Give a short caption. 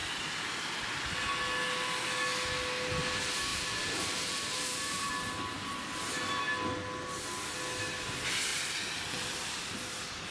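Steam locomotive No. 40, a Baldwin 4-6-0, hissing steam.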